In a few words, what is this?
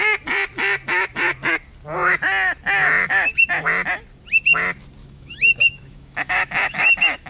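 duck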